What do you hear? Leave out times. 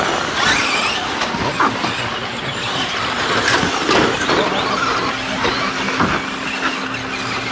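Electric motors of several Traxxas Slash RC short-course trucks whining as they race on a dirt track, with tyres on dirt. A few sharp knocks come through along the way.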